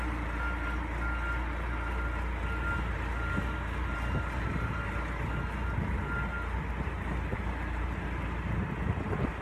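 1997 John Deere 410E backhoe loader's 4045T turbocharged four-cylinder diesel running as the machine reverses, with its backup alarm giving steady repeated beeps that stop about six and a half seconds in.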